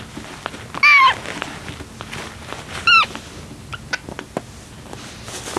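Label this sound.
kitten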